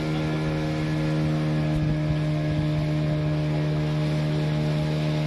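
A small open boat's engine running at a steady cruising speed, a constant drone that holds its pitch.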